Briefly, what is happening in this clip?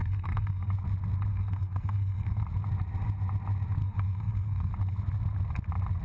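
A mountain bike rolling downhill over a dirt and gravel trail: a steady rumble with constant small knocks and rattles, and wind buffeting the microphone.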